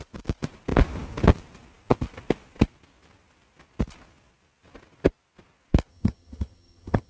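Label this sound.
clicks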